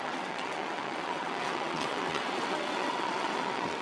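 Sydney light-rail Variotram passing close by on street track, its wheels and running gear making a steady rumble with a few light clicks and a thin steady whine, growing a little louder as it draws alongside.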